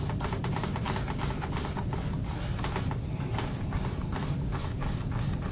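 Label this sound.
paintbrush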